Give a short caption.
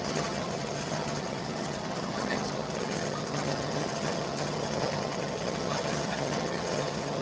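Inside a Volvo B10BLE single-deck bus running at speed: steady engine drone and road noise.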